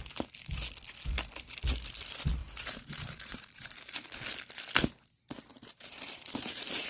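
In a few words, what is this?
plastic wrap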